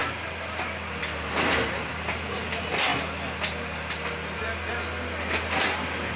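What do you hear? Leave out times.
Hydraulic excavator's diesel engine running steadily while its bucket breaks up a brick-and-concrete building, with knocks and crashes of masonry at irregular intervals.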